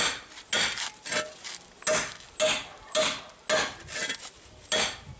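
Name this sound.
hammer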